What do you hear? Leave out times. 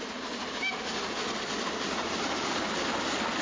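A train going by on rails.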